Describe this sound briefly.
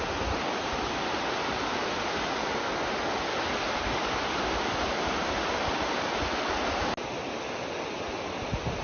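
A shallow river rushing over a stony bed, a steady wash of water, with wind buffeting the microphone in low gusts.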